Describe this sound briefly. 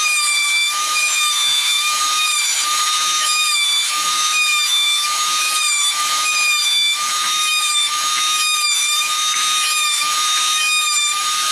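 Electric router spinning a quarter-inch round-over bit in a router table, a loud steady high whine that dips slightly in pitch now and then, as pine blocks are fed past the bit to round over their edges.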